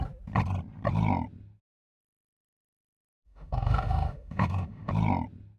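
Lion roaring: a run of three deep calls, then the same run again after a pause of about a second and a half.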